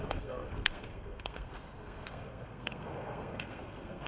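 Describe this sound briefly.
Players' voices talking and calling across an outdoor court, with a few sharp knocks scattered through.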